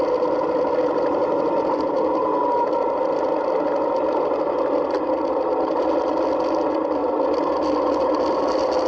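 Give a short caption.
Yamaha Midnight Star 1900's V-twin engine running steadily while the motorcycle is ridden.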